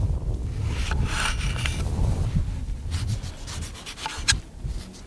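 Kitchen knife slicing the peel and pith off an orange on a wooden cutting board: soft scraping cuts, with a sharp click about four seconds in.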